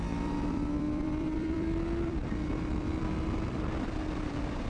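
A 1990s superbike engine at high revs, heard from onboard with wind rushing over the camera. The pitch climbs slowly, drops a step about two and a half seconds in, then eases gradually lower.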